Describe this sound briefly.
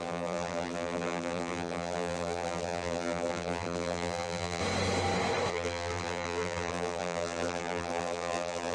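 Two coupled Stadler FLIRT electric multiple units running past close by: a steady rush of wheels and running gear that grows louder.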